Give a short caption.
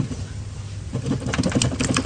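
Jelly mould being shaken and knocked about on a metal tray to work the jelly loose.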